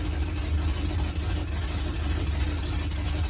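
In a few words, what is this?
truck engine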